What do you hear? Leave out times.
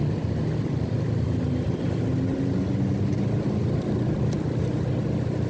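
Motorcycle riding in town traffic: a steady engine and road noise.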